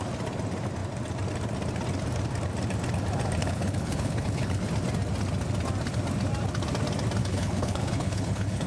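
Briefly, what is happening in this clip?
Harley-Davidson motorcycles' V-twin engines running with a steady low rumble, heard from on one of the bikes.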